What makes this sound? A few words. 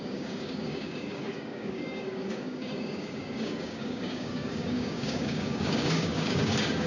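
gantry crane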